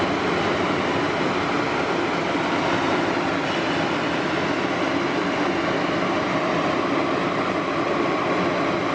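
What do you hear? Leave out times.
Ceccato Aries rollover car wash in its brush pass.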